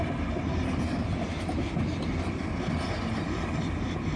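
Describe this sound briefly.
Several Caterpillar 336 hydraulic excavators running together, their diesel engines and hydraulics working steadily under load, with clatter from the steel crawler tracks and buckets.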